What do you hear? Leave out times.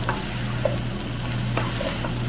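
Yakisoba noodles and vegetables sizzling in a nonstick wok while being tossed and stirred with two wooden spatulas. Scattered light clacks of the spatulas against the pan come over a steady low hum.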